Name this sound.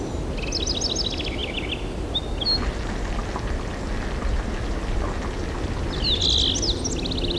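simmering pan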